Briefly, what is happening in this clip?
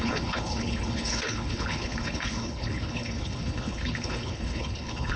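Water trickling and babbling over the stones of a small garden stream.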